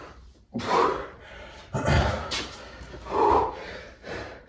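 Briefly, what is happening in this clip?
A man's hard, rapid breathing during bodyweight squats and burpees.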